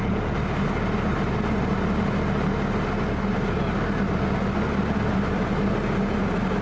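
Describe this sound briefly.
Small propeller airplane's engine and propeller running steadily, heard from inside the cockpit during the final approach and landing.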